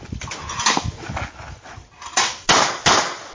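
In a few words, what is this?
pistol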